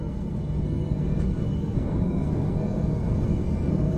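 Steady cabin noise of a Boeing 737 airliner in flight: a low engine and airflow rumble with a constant hum, joined about halfway through by a faint steady higher tone.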